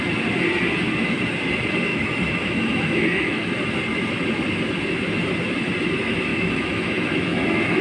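Loud, steady roar of kitchen background noise with no distinct events.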